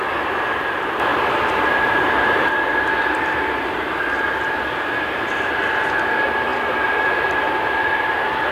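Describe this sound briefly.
Airbus A380's four Rolls-Royce Trent 900 turbofans running at taxi power as the airliner rolls along the taxiway: a steady jet whine with two high, steady tones over a continuous rush.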